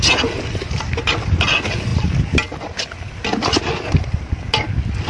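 A spoon stirring thick chicken masala in a large aluminium pot, scraping and knocking against the pot in irregular strokes.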